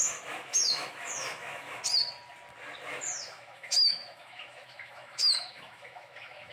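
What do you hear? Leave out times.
Kolibri ninja sunbird singing actively (gacor) in its cage: a series of sharp, high chirps.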